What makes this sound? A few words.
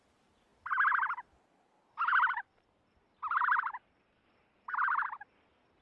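animal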